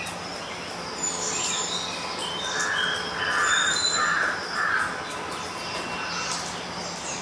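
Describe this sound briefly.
Juvenile grey hornbill calling.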